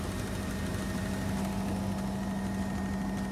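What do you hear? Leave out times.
Helicopter in flight: steady engine and rotor noise.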